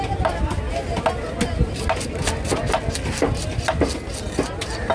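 Heavy cleaver chopping tuna into chunks on a thick wooden block: sharp knocks of the blade through the flesh into the wood, a strong one a little less than every second with lighter taps in between.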